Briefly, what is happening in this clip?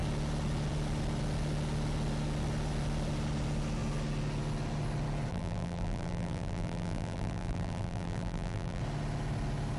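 Light aircraft's piston engine and propeller droning steadily, heard loud inside the cabin.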